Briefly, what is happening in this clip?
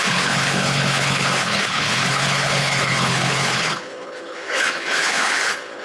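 Reciprocating saw with a drywall-cutting blade running and cutting through drywall. It runs in three long stretches.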